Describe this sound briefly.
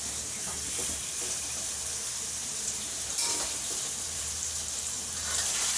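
Marinated chicken pieces sizzling as they fry in hot spiced oil in a metal kadai.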